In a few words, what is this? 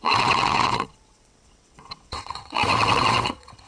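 airsoft gun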